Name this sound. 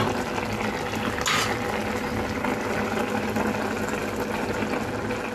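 boiling pot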